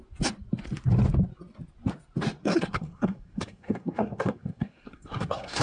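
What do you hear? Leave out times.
Wooden pallets knocking and clattering under footsteps and handling, a string of short wooden knocks.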